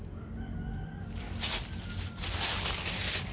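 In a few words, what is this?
rooster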